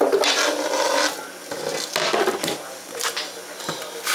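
Diced apple pieces scraped off a plastic cutting board and tumbling into a glass measuring jug, then a series of knife knocks and clatters on the cutting board as fruit is cut, the loudest near the end.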